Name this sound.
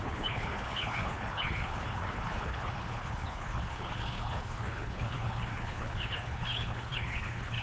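birds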